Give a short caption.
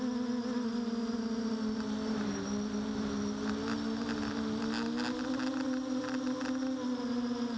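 Electric motors and propellers of an FPV multirotor whining at a steady pitch, heard from the onboard camera.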